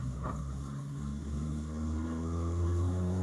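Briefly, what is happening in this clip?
A vehicle engine running and speeding up.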